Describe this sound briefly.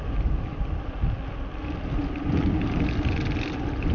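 Wind buffeting the microphone of a moving bicycle, an irregular low rumble.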